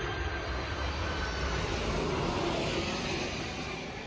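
Jet airliner flying low overhead close to the runway, its engines producing loud, steady noise that eases slightly near the end.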